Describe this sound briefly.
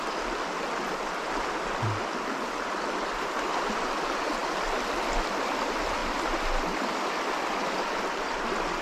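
Steady rush of flowing stream water.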